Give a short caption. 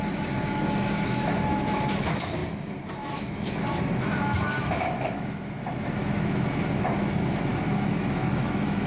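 Rear-loading garbage truck working its chain winch, hoisting a bin on two chains.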